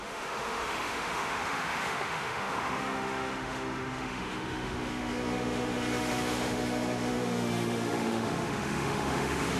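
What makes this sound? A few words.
traffic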